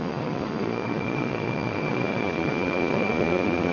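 Moscow Metro 81-765.2 "Moskva" train pulling out of the station, with a steady rumble of the moving cars and a steady high whine that comes in about a second in.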